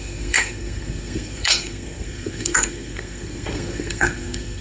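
Handling noise on a phone's microphone: a handful of short, sharp clicks and rustles, roughly one a second, over quiet room tone, while a cat on the holder's shoulder rubs against her face.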